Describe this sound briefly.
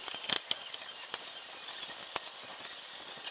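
Small metal clicks and knocks from a ball screw's bearing support block being handled and fitted against an aluminium extrusion.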